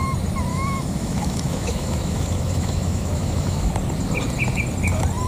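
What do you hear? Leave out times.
A baby monkey calling: short arched coos in runs of three or four, repeated several times, over a steady low background rumble.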